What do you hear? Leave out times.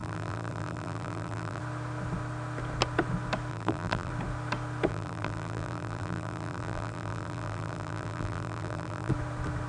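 Computer keyboard and mouse clicks in small scattered clusters, over a steady electrical hum.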